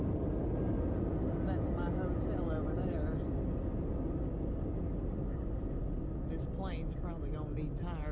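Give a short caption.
Jet airliner cabin noise during the landing rollout: a loud steady roar of engines and rushing air heard through the fuselage.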